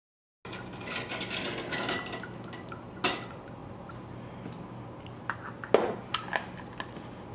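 Pink lemonade pouring into a gallon plastic jug of water, with plastic clicks and knocks from the bottles being handled; the sharpest knocks come about three and five and a half seconds in.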